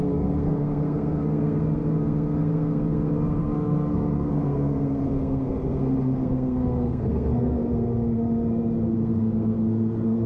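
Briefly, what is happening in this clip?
Kawasaki ZX-25R's 250cc inline-four engine running at moderate revs under way, heard from the rider's seat. Its pitch rises and falls slowly several times as the throttle is opened and eased.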